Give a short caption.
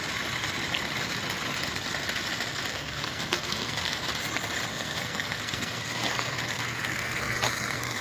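Toy RC Ford Bronco running along pavement: the small electric motor and plastic gearbox whirring steadily, with the hard plastic tyres rolling over concrete and asphalt.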